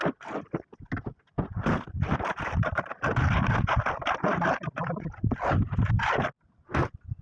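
Metal tools working wet concrete: irregular scraping strokes of a mason's trowel spreading the mix and a shovel scraping concrete in a metal pan, broken by a few short silences.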